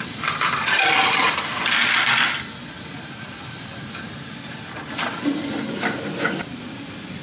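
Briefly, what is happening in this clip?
Lego Technic rotary dumper mechanism running.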